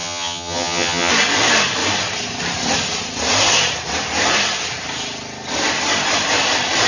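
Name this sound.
go-kart engine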